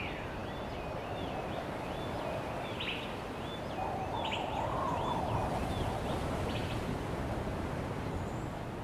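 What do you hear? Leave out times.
Wild birds calling: sharp repeated chirps and wavering warbled notes.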